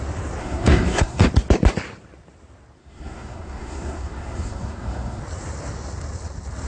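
Firecrackers set off by a burning matchstick chain: about six sharp bangs in quick succession, lasting about a second.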